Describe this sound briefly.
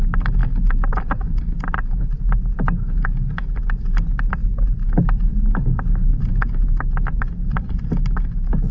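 Jeep engine running at low speed with a steady low rumble, under a continual clatter of knocks and rattles as the vehicle drives over a rough, snowy dirt track.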